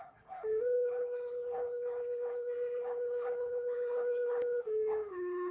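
Hmong bamboo flute (sáo Mông) holding one long steady note for about four seconds, then stepping down through a few lower notes near the end. Before the flute comes in there is about a second of quick repeated pulses, roughly three a second, which carry on faintly beneath it.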